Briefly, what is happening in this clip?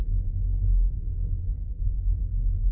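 Steady low rumble of a car driving on a dirt road, engine and tyre noise together, with a few short knocks and rattles from bumps in the road.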